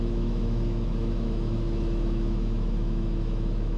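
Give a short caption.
Cessna 340's twin piston engines and propellers droning steadily in the cabin on final approach.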